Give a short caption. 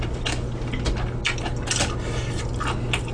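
Close-miked chewing of gimbap.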